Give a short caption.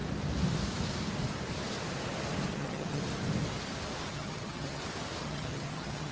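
Steady rain falling through a thunderstorm, with thunder rumbling at intervals.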